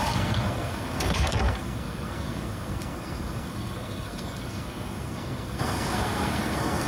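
Tram doors sliding shut with a short, loud bang about a second in, then the tram's steady low hum.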